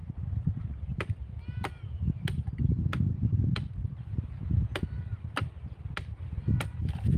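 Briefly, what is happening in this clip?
Hooked machete (billhook) chopping into thin green tree branches.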